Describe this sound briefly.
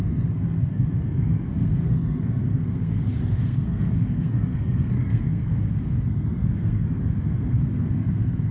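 Steady low rumble of engine and airflow noise inside the cabin of an Airbus A330-300 with Rolls-Royce Trent 700 engines, on its approach to land. A few faint small clicks come through now and then.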